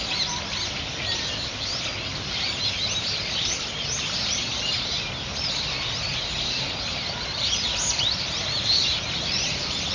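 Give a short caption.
A dense, unbroken chorus of many birds chirping and calling, high-pitched and overlapping.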